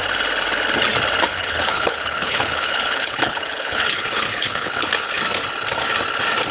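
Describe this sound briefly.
Motor of a Beyblade Burst Surge Motor Strike stadium turning the center spinning disc with a steady, really loud whine. Two Beyblades rattle and click against each other and the plastic stadium as they spin.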